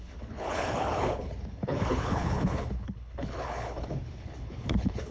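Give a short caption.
Wooden furniture being handled and moved by hand: scattered knocks and thumps.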